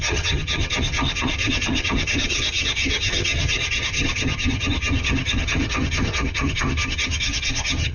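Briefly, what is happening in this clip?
Flat hand file rasping back and forth over a pipe stem held in a lathe chuck, which is turned by hand between strokes.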